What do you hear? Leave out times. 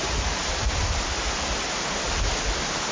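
Steady rushing of a tall waterfall, water pouring down a rock face onto rocks, with a few brief low rumbles on the microphone.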